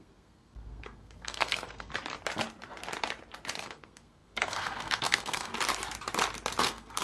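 Plastic snack wrapper crinkling as it is picked up and handled, then a louder, longer spell of crinkling from about four seconds in as the packet is pulled open.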